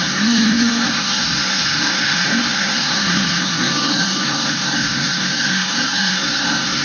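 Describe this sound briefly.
Wet tile saw running steadily, its diamond blade grinding a stone held against it: a constant motor hum under a high grinding hiss.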